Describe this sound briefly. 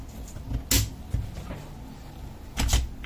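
Clicks and knocks of a metal bracket being fitted onto the frame of an HP Color LaserJet CP3525 fuser unit by hand.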